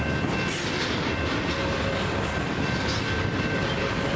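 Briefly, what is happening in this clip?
Double-stack container train's well cars rolling steadily past: a continuous loud rumble of steel wheels on rail with a repeating clickety-clack, and a thin steady high-pitched whine over it.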